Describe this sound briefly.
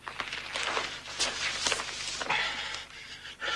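A man breathing hard.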